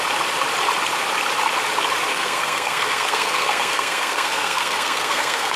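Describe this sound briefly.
Water pouring from a bamboo spout onto rock and splashing into a shallow, rocky stream: a steady trickling and splashing with small irregular splashes.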